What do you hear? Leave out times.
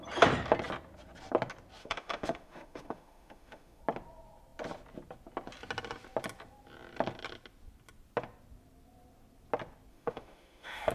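Irregular knocks, taps and clicks of objects being handled in a small room.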